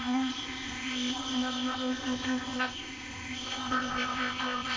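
Electric palm sheet sander running steadily, its pad sanding a small curved wooden piece, with an even motor hum.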